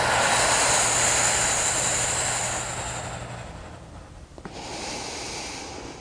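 A woman's long, audible exhale that fades away over about three and a half seconds, followed near the end by a shorter, softer breath in. This is paced yoga breathing timed to slowly lowering and lifting a straight leg during a core exercise.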